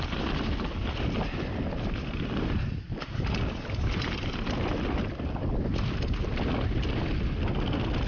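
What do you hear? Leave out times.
Mountain bike riding down a dirt forest trail: a continuous rush of wind on the microphone and tyre rumble, broken by frequent knocks and rattles as the bike goes over bumps.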